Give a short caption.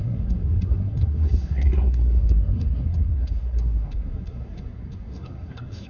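Cabin sound of a lifted pickup on mud-terrain tires.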